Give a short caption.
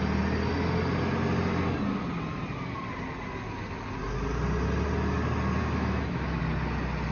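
Volvo wheel loader's diesel engine running and revving up and down in long swells as it works.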